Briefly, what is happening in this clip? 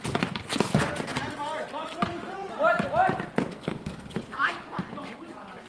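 Basketball game on a paved court: the ball bouncing and players' running footsteps and shoe scuffs as a string of sharp knocks.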